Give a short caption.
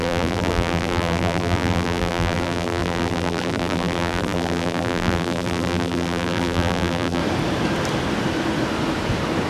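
Steady rushing noise of wind on the microphone.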